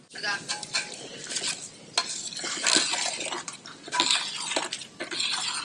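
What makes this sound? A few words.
stirring porridge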